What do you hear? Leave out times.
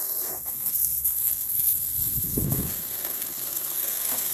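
Water spraying from a garden hose nozzle against a car's doors and body panels, a steady hiss of water rinsing the car. A few low rumbles of wind on the microphone come and go.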